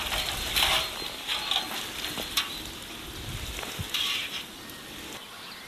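Water from a watering can's sprinkler rose pattering and spattering onto the leaves of cabbage seedlings, a steady hiss of many small drop ticks that thins out near the end.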